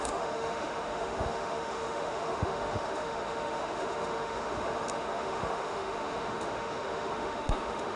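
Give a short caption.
A steady machine hum in the shop, with a few sharp metallic clinks as a steel feeler gauge and hands work against the boring bar in the cylinder bore.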